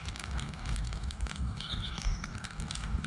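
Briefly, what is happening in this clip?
Dry grass tinder bundle smouldering and catching flame, giving scattered sharp crackles and pops, as a fire lit with flint and steel takes hold. Small birds chirp repeatedly over a low steady rumble.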